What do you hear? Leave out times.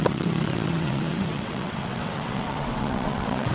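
Road traffic running by a street stall, with scattered sharp knocks of a knife chopping and prying into durian husks.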